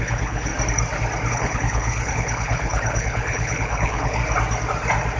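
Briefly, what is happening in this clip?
A tow truck's large diesel engine idling steadily, with an even low rumble.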